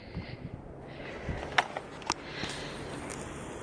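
Footsteps on wet sand, with a few soft clicks over a low, steady outdoor rumble.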